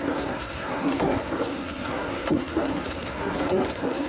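A homemade magnet torque amplifier rig running, driven by a Sanyo Denki DC geared motor, with a steady mechanical clatter and a sharp knock a little over once a second. The knock is the output slider hitting at one end of its back-and-forth stroke, because one side is a little weaker than the other, which costs energy.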